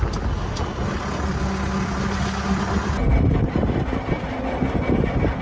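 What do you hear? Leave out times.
Mahindra jeep engine running steadily as the jeep drives.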